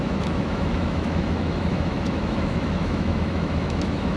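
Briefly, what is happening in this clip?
Steady drone of an airliner's cabin in flight, the engine and airflow noise strongest in the low range. A few faint crinkles of a plastic snack wrapper in hand sit on top of it.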